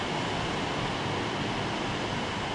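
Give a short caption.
E5 series Shinkansen train pulling out of the station.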